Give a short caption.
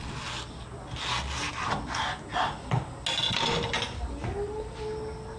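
Kitchen knife slicing the cheeks off a ripe mango.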